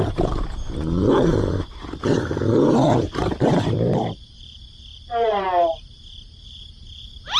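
Dog barking and growling in rough bursts for about four seconds. Then a short falling pitched glide comes about five and a half seconds in, and a quick rising glide near the end.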